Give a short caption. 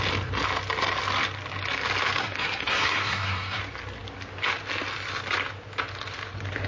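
Clear plastic bag crinkling as it is opened and pulled off a coil of PVC-insulated wire.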